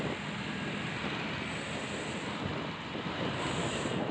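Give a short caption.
Motorcycle running along a road, a steady rush of engine and road noise with traffic around it.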